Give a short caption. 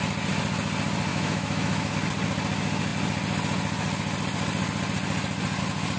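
Large vertical band sawmill running with a steady drone as a long plank is fed through the blade and ripped lengthwise.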